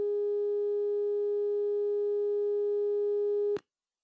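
Telephone line tone: one steady, unbroken mid-pitched tone that cuts off abruptly shortly before the end. It signals that the phone call has just been ended.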